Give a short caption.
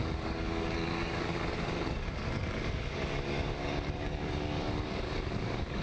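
Kawasaki Ninja 150's two-stroke single-cylinder engine running as the motorcycle cruises on the road, under a heavy steady rumble of wind and road noise.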